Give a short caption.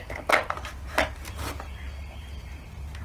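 Saw chain links clicking and rattling against the bar and sprocket cover as a new titanium chain is fitted on a chainsaw by hand, with a few sharper metal knocks.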